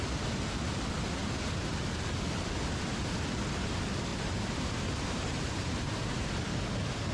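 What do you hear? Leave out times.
Steady rush of falling water, a waterfall cascading down a mountain canyon.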